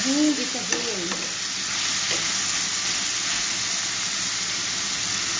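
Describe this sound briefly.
Sliced onions, tomatoes and green chilies sizzling in oil in a nonstick pan with a steady hiss, while a wooden spatula stirs them with scattered knocks and scrapes against the pan.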